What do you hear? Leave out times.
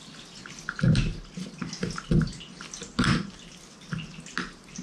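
Irregular small metal clicks and taps as new brake pads are fitted into a Husqvarna TE150 front brake caliper, with a few louder knocks spread through.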